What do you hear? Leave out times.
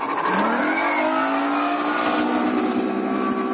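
Outboard boat motor running under way.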